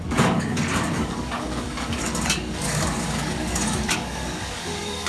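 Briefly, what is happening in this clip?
Metal conveyor chain links and fittings clinking and knocking against the stainless-steel frame as the chain is handled and fitted, with several sharper clanks, over a steady low hum.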